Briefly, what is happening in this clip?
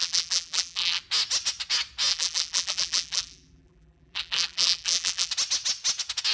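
White-breasted woodswallow (kekep) calling.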